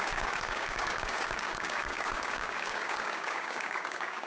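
Audience applauding, the clapping thinning and fading away near the end.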